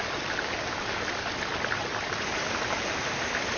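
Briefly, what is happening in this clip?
Mountain stream rushing over rocks and small cascades: a steady, even rush of water.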